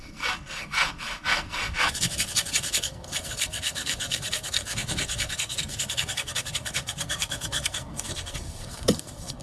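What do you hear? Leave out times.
Hand saw cutting through a tree branch in quick, regular back-and-forth strokes.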